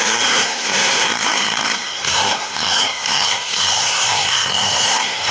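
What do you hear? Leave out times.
Stihl MS 070 two-stroke chainsaw ripping lengthwise through a jackfruit log.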